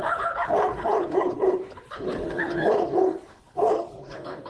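A large dog barking repeatedly: about five loud barks in quick succession, with short gaps between them.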